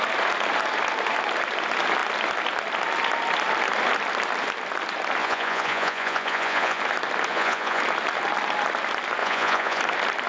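Large audience applauding steadily at the close of a performance.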